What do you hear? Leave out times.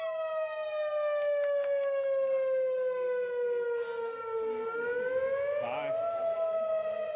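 Outdoor warning siren sounding for an approaching tornado.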